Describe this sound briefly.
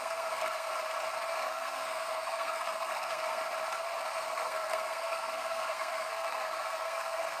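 Yang-Chia 480N electric coffee grinder's titanium-coated conical burrs grinding 20 g of beans: a steady, somewhat loud and odd-sounding whine over a gritty rasp.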